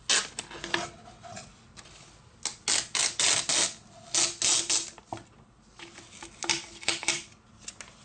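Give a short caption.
A blue plastic spatula rubbing aluminium tape down onto the clear plastic dust case of a Makita cyclone vacuum attachment, a continuous rasping scrape.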